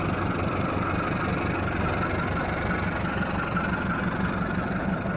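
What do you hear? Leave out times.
Diesel-electric locomotive (CC203) running as it hauls a rake of tank wagons past on the next track, mixed with the rumble of trains rolling.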